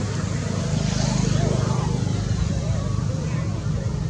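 Steady low rumble of a running motor, with people's voices in the background.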